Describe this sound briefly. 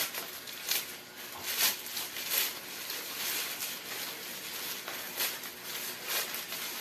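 Plastic courier pouch being torn open and handled, crackling and rustling in irregular bursts.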